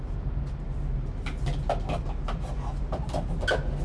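Gloved hands handling a stack of trading cards and a small cardboard card box, making a run of light taps and clicks, with one sharper click about three and a half seconds in, over a low steady hum.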